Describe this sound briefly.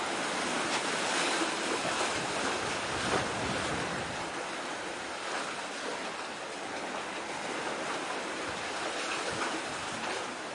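Sea water washing against the shore, mixed with wind: a steady rushing noise that swells and eases a little.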